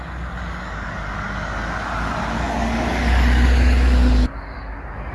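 A motor vehicle engine, growing steadily louder for about four seconds, then cut off abruptly by an edit; a quieter outdoor background follows.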